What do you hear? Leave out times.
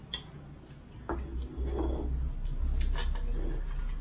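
Dishes and eating utensils clinking: a handful of short, sharp clinks spread out.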